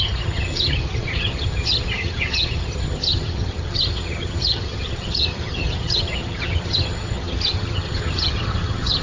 Morning in the farmland, Small rural, Village Message Broadcast Sound, Bird sound